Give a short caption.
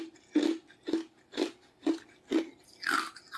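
A person biting and chewing hard ice.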